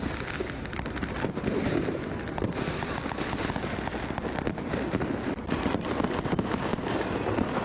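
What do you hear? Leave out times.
Many fireworks going off at once on New Year's Eve: a continuous, dense crackle of bangs and pops.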